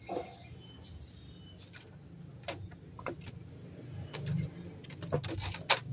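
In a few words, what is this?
cage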